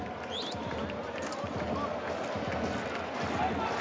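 Football stadium sound during open play: a steady crowd murmur with scattered shouts and short low thuds of the ball and players on the pitch.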